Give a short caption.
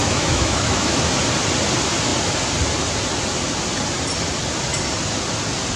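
Steady wind noise.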